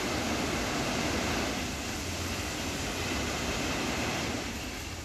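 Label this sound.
dump truck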